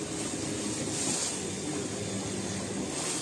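Water taxi's motorboat engine running steadily while water rushes and splashes past the hull, with two louder swells of splashing about a second and a half and three seconds in.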